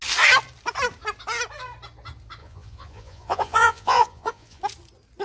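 Kroiler chicken squawking and clucking in distress at being caught and held by hand, in two bouts of calls, with a loud rustling burst about half a second in.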